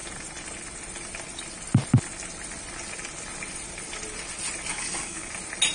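Tamarind curry simmering faintly in a pan on a gas burner. Two pairs of sharp clicks break through, one about one and a half seconds in and one near the end.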